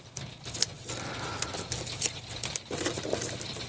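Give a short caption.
Plastic shrink wrap being torn and peeled off a 4K Blu-ray steelbook case. It gives irregular small ticks and rustling.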